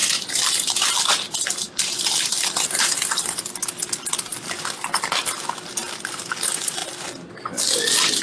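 Paper and photos rustling and crinkling close to the phone's microphone as autographs are signed, with many small clicks and one sharp tap about five seconds in.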